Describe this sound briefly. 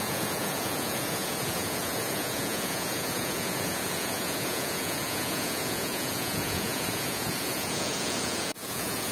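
Water pouring in a white sheet down the concrete face of a dam spillway: a steady, loud rushing, broken by three brief dropouts spread through it.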